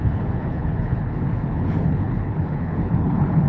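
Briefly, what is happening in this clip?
Road noise of a moving car heard from inside the cabin.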